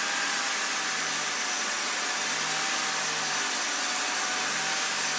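Table saw running steadily while ripping a board of OSB.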